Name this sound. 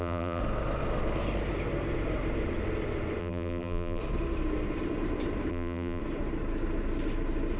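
bus engine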